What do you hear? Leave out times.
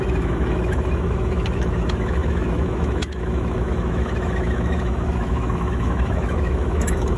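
Excavator's diesel engine running steadily: a loud, even low drone with one constant tone above it and a few scattered clicks and rattles.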